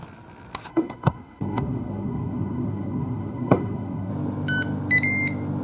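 Ninja Foodi pressure cooker/air fryer beeping twice near the end, a short lower beep then a longer higher one, signalling that the pressure-cook cycle is done. A low steady hum runs underneath, and a few light clicks come before it.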